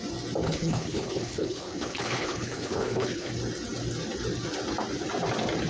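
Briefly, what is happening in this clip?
Chicken drumsticks sizzling in a pot with a steady hiss, while a spoon knocks and scrapes against the pot as chopped peppers are tipped in and stirred.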